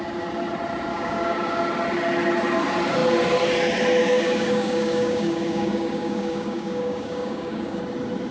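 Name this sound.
train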